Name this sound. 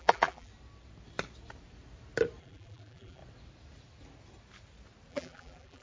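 potting soil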